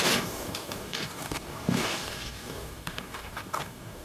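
Rotary cutter slicing through the quilted layers (vinyl-coated candy wrapper, batting and backing) along an acrylic ruler on a cutting mat: a short rasping cut right at the start, the loudest sound, and a second shorter one about two seconds in, with small taps and clicks from the ruler and handling.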